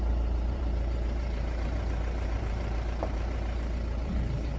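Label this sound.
pickup engine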